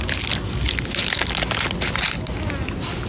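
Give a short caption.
Plastic snack wrapper crinkling and crackling in irregular bursts as a macaque handles and picks at it.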